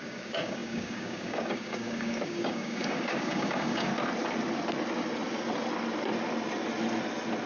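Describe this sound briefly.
A 0 gauge (7 mm scale) model locomotive running along the track: the steady whir of its motor and gears, with scattered clicks of its wheels over rail joints and pointwork.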